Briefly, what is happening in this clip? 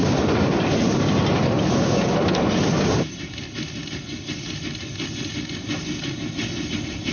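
Cape-gauge steam locomotive of the Cepu forest railway working a train.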